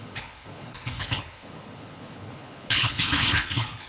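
Computer keyboard keystrokes in short bursts of rapid clicks, the longest and loudest burst about three seconds in.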